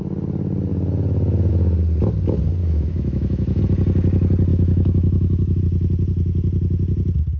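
Yamaha R7's 689 cc parallel-twin engine through a Yoshimura AT2 full titanium exhaust, running loud and steady with a fast throbbing exhaust note. There is a short change in the note about two seconds in, and the sound starts and stops abruptly.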